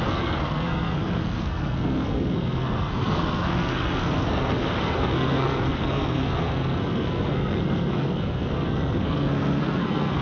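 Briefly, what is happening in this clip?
Propeller aircraft engine running steadily in cruise, a constant drone mixed with rushing noise, heard from on board.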